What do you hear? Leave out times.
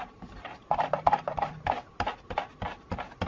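Tyco US 1 operating log-loading bulldozer's drive mechanism running.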